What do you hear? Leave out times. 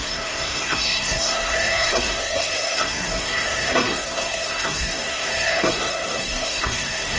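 Homemade hydraulic forging press running with a steady whine from its pump.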